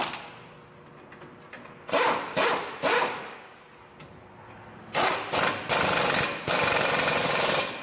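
Air impact wrench tightening a front suspension nut, hammering in short bursts: three around two to three seconds in, then several more from about five seconds in, the last held for over a second.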